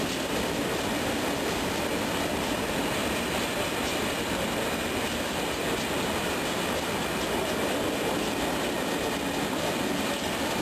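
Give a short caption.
Freight train of covered sliding-wall wagons rolling past close by: a steady loud rumble and clatter of steel wheels on the rails, with a faint squeal from the wheels on the curve.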